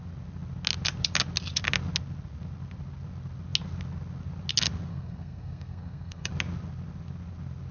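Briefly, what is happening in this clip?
Retort curry pouches crinkling in the hands in short bursts, several times over, above a steady low hum.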